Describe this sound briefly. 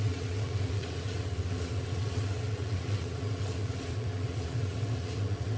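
Shredded cabbage and other vegetables sizzling in a nonstick wok on a gas hob while being stir-fried, over a steady low hum.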